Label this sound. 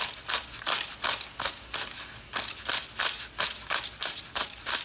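banknotes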